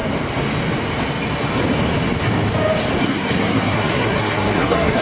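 Freight train's box wagons rolling past: a steady loud rumble of steel wheels on the rails, with a few brief high squeaks.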